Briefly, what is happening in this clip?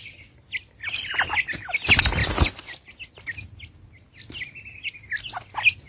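Natal spurfowl pecking seed off a wooden tree stump, a steady patter of quick beak taps.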